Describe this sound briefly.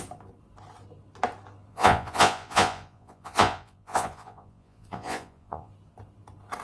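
Kitchen knife dicing raw carrots on a plastic chopping board: irregular runs of short, sharp knocks of the blade hitting the board.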